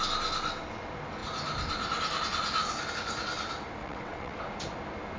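Teeth being brushed with a toothbrush: faint scrubbing in two bouts with a short pause between, then quiet.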